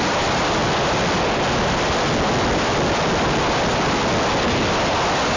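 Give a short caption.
Loud, steady wind rush buffeting the microphone of a motorcycle riding at highway speed, mixed with road noise.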